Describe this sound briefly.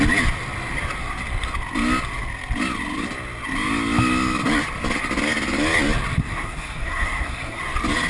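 Dirt bike engine revving up and down repeatedly as it is ridden off-road, with wind noise on the microphone and a couple of sharp knocks from bumps.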